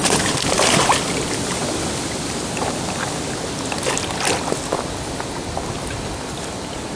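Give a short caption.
Water sloshing and splashing in a shallow reservoir margin as a pike is held in the water by hand and released.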